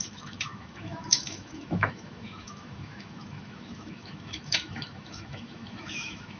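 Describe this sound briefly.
Chopsticks, a spoon and a fork clicking and scraping against a plate in scattered, irregular taps while someone eats noodles and chicken wings, with quiet chewing in between.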